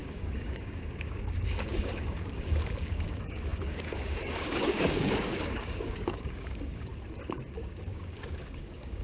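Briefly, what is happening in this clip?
Small seawater waves washing and lapping against rocks at the waterline.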